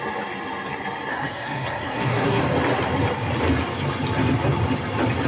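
LG E10B8ND5 front-loading washing machine taking in water for its first rinse: a soft steady rush of water into the drum, with more low sloshing and rumbling from a little over one and a half seconds in.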